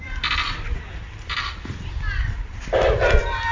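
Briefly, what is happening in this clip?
Children's voices calling out in play, short and scattered.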